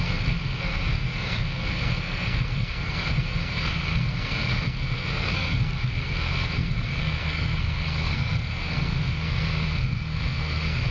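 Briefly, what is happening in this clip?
A racing powerboat's engine running steadily at speed, mixed with wind buffeting the onboard microphone and the hull rushing through spray.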